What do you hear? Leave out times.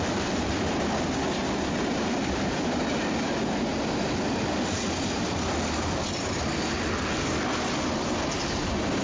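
A long freight train rolling past at steady speed: the steel wheels of hopper, tank and covered hopper cars running on the rails, with clickety-clack over the rail joints and a high wheel squeal now and then.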